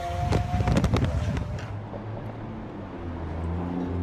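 Wind and road noise heard from inside a car travelling fast on a motorway, with a faint steady engine tone. About two seconds in this gives way to a quieter low, steady hum.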